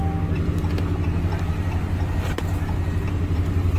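2013 Ram pickup's engine idling steadily, just started, heard from inside the cab. A steady high tone stops about half a second in.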